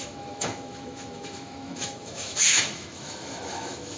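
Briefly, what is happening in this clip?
Whiteboard eraser being rubbed across a whiteboard, wiping off marker writing.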